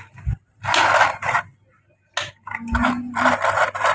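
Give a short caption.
Plastic toy excavator's bucket scraping and scooping sand across a hard floor, in short irregular scrapes and clicks with brief pauses between them.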